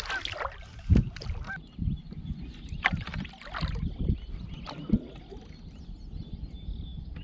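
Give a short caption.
Canoe being paddled on open water: paddle strokes and water splashing, with a few low knocks. Water birds call in the background.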